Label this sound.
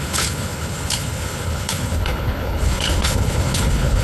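chopping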